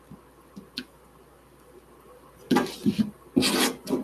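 A kitchen knife working a papaya on a cutting board: a few faint ticks, then from about three seconds in a couple of short scraping, rubbing sounds.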